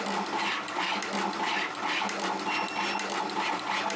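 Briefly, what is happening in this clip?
SMT pick-and-place machine running in high-speed mode, its placement head shuttling between the tape feeders and the LED board: a steady, rapid mechanical clicking over a running motor sound.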